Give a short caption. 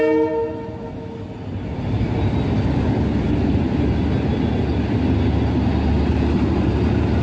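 Passenger train coaches rolling past with a steady low rumble.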